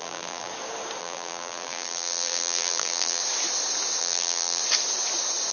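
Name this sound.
insects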